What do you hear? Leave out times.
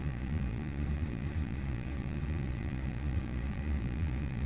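Steady loud low rumble with an even hiss over it: outdoor background noise on a phone microphone, without distinct events.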